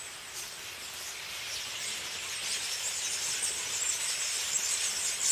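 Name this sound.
starling flock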